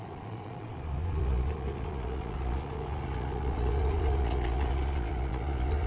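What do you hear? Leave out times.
Heavy diesel engine of an earthmoving machine running loud and steady, easing off briefly a few times as the load changes.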